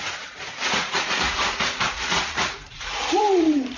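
Ice and salt rattling inside a gallon zip-lock bag shaken hard by hand, in quick rhythmic bursts, freezing a milk, sugar and vanilla mix into ice cream. Near the end, a short voice sound sliding down in pitch is the loudest moment.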